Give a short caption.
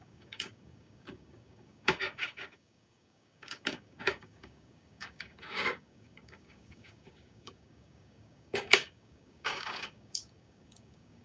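Plastic LEGO bricks clicking and clattering as loose pieces are picked from the pile and pressed onto a base plate: scattered short clicks.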